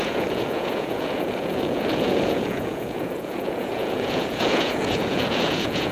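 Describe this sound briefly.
Snowboard sliding and carving over snow, a continuous rushing scrape mixed with wind buffeting the microphone.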